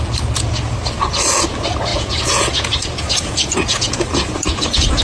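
Close-up eating sounds of a person slurping spicy noodles and chewing with a full mouth: wet smacking clicks and one longer, hissing slurp a little under one and a half seconds in.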